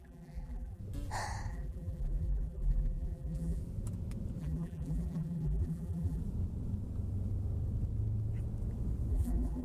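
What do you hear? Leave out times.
Low, steady road-and-engine rumble of a Mercedes-Benz car being driven, heard from inside the cabin.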